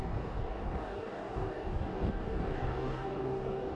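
Suspended spinning glider ride running along its overhead track: a steady mechanical rumble of wheels on rail with a constant hum underneath.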